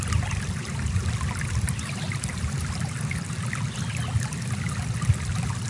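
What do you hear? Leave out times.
Small forest stream flowing, a steady rush of water with many fine trickles and splashes.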